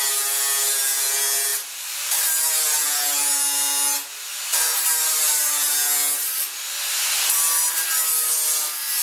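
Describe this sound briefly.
Small electric angle grinder with a cut-off wheel slicing through sheet steel. The motor's whine wavers in pitch as the disc loads in the cut, over a loud hiss of grinding.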